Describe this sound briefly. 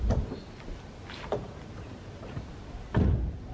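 A few footsteps.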